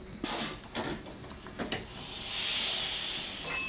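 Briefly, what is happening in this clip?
Compressed air hissing in an SGM Sprinter train's cab: a few short sharp blasts.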